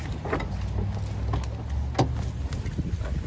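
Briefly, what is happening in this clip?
Handling noise on a phone's microphone.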